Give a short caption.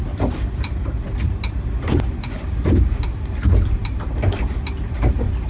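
High wind buffeting a boat, heard from inside the cabin as a steady low rush.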